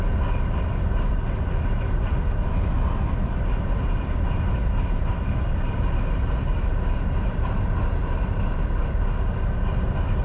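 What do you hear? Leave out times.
Semi truck driving at a steady highway speed: a continuous low drone of engine and road noise with a faint constant whine on top.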